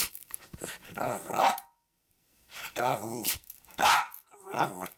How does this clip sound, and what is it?
While I was trying to record other sounds my Yorkshire Terrier came in and got right in front of the microphone. I enticed her to bark. Funny thing is that she often will sneeze when I give her the bark command. This file is a bit of both.